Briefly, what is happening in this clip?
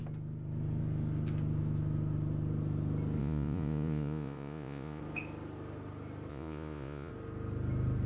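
Generator running with a steady low hum that steps louder and quieter several times, with a few sharp clicks.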